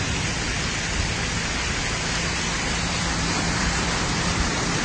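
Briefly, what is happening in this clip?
Steady rain making an even hiss, heard from a car, with a faint low hum underneath.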